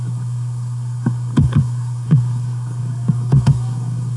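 About half a dozen irregular clicks and taps at a computer, the loudest about one and a half seconds in, over a steady low hum.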